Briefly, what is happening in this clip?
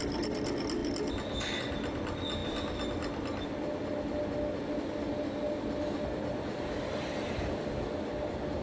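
Food-factory machinery running with a steady hum.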